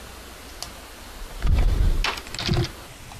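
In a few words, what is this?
computer keyboard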